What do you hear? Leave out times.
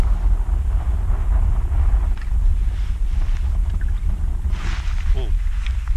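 Wind buffeting the microphone with a steady low rumble, over choppy water lapping and splashing around a kayak.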